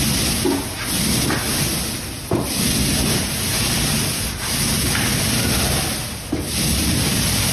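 Paint roller on an extension pole rolling paint up and down a wall: a rasping hiss that swells and fades with each stroke, about five or six strokes.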